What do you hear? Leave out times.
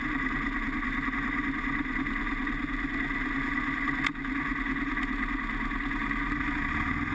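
Kawasaki KLR650 single-cylinder engine running steadily at trail speed, its pitch rising and falling a little, heard through a bike-mounted camera.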